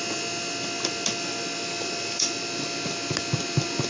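A few light taps and clicks of fingertips pressing a glued construction-paper strip onto a notebook cover, sparse at first and coming closer together near the end, over a faint steady hum.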